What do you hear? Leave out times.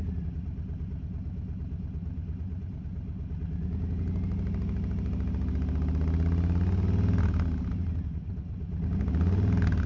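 Harley-Davidson Low Rider S's V-twin engine through Zard 'Avio' Racing slip-on mufflers.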